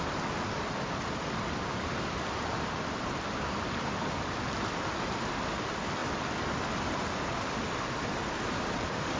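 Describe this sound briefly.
Fast, rain-swollen creek water rushing steadily.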